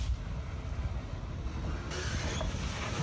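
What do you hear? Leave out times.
Steam locomotive SJ 1916 hissing loudly as steam blasts from its open cylinder drain cocks while it creeps forward.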